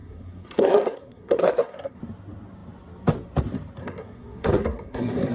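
Ice tipped into a blender jar in two short bursts, a few sharp clicks of a jar and lid being set in place, then a blender motor starting about five seconds in and running with a steady hum.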